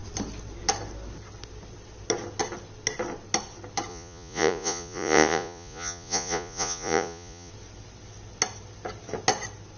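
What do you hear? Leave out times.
Stone pestle knocking and grinding against a ceramic bowl as dried red chillies are crushed into paste.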